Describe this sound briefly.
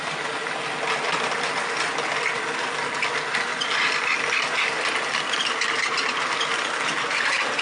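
Model railway train running on the layout track: a steady whir of the locomotive's small electric motor and rolling wheels.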